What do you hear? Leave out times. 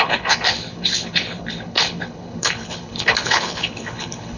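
Cooked crab being cracked and picked apart by hands in thin plastic gloves, with crackling shells, crinkling gloves and close-up chewing and mouth sounds. Now and then a short sound from the eater's voice.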